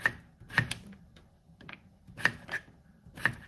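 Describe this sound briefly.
Knife chopping on a wooden cutting board.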